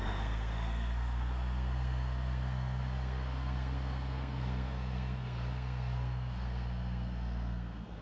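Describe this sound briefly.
Heavy diesel truck engine idling.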